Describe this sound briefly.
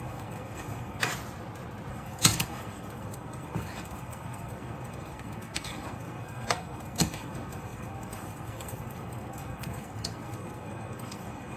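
A metal spoon stirring thick creamy penne and sausage in a frying pan: scattered sharp clicks and taps of the spoon against the pan.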